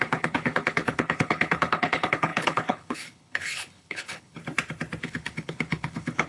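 Kitchen knife rapidly chopping garlic on a wooden cutting board: quick, even knocks of the blade on the wood, about ten a second, in two runs with a pause of about a second and a half between them.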